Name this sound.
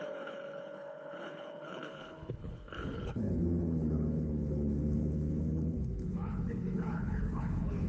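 motorcycle engine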